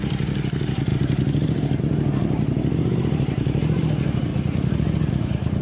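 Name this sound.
motorcycle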